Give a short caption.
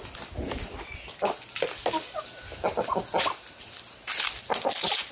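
Free-range chickens clucking in short, scattered calls, faint.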